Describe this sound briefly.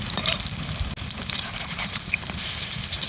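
Cabbage pakoras sizzling steadily in hot oil in a metal wok, with a metal spatula clicking and scraping against the pan as the fritters are turned over, a few sharp clicks standing out.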